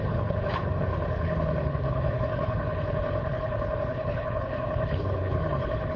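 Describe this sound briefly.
Garden pulling tractor engine running steadily close by, its pitch wavering with a few brief rises and falls.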